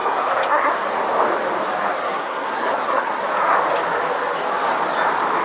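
Boeing 777 jet engines running at taxi power as the airliner rolls slowly, a steady rushing noise. A few faint short high chirps sound over it.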